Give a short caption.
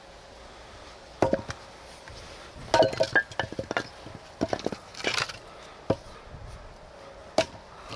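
A hatchet splitting firewood into thin sticks: sharp chopping strikes at irregular intervals, some in quick runs of several blows.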